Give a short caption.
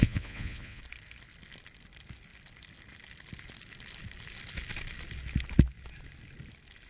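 Snowboard sliding through fresh powder snow: a steady hiss, with a few short low thumps scattered through it.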